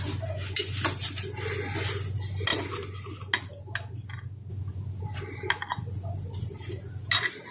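Handling noises from a brake caliper as a plastic guide-pin liner is pushed into its rubber bushing: a few sharp clicks and light clinks, the loudest about two and a half seconds in, over a faint low hum.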